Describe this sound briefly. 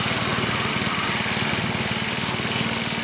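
Petrol lawnmower engine running steadily at high speed, its blades cutting.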